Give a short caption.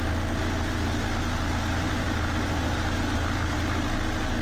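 Cessna 140A's piston engine and propeller running steadily, a loud, even drone with no change in speed.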